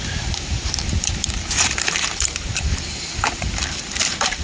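Scattered light clicks and taps over a steady low rumble, with a few sharper clicks about one and a half seconds in and again near the end.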